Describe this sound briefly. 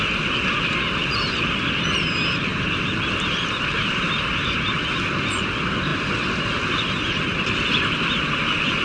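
A dense flock of red knots calling together: a continuous, steady chatter of countless overlapping soft calls, with a few thin higher calls standing out now and then.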